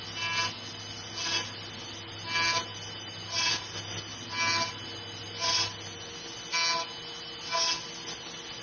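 Five-axis CNC router's spindle running with a steady whine while its bit cuts wood in regular passes, each pass a short buzzing tone about once a second. A low hum under it stops about six seconds in.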